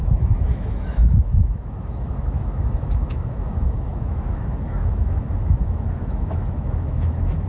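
Low, uneven rumble of wind buffeting the microphone, loudest about one and a half seconds in, with a faint pair of sharp clicks a little before halfway.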